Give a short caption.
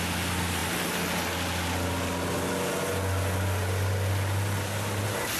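An emergency vehicle's siren glides down.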